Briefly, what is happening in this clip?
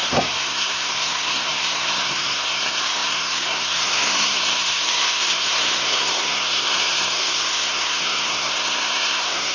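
Vertical log bandsaw running and ripping lengthwise through a young pine cant on the sawmill carriage. It makes a steady hiss that swells in long stretches and drops back in between.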